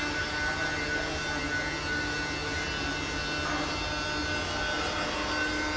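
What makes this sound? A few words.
hum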